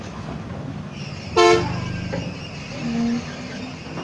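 A vehicle horn gives one short, loud toot about one and a half seconds in, over steady outdoor background noise; a fainter, lower tone follows about three seconds in.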